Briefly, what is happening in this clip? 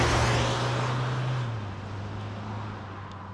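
Toyota HiLux Rogue ute's 2.8-litre turbo-diesel four-cylinder driving past under power.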